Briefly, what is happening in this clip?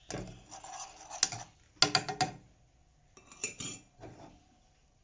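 Metal spoon stirring and scraping round a metal saucepan of hot milk coffee, mixing in the coffee.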